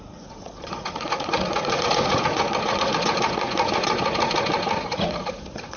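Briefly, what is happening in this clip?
Sewing machine running a fast, even stretch of stitches, stitching a folded half-inch hem along a cotton petticoat edge.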